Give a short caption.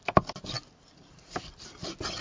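Knife cutting raw meat on a wooden chopping block: many sharp, irregular knocks of the blade on the wood, with the scrape of the blade drawing through the flesh between them.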